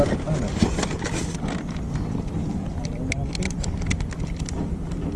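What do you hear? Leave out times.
A boat motor running with a steady low hum, with people talking in the background and scattered light clicks.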